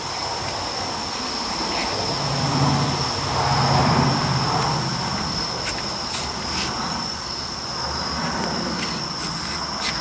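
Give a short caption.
Crickets chirring steadily at a high pitch throughout.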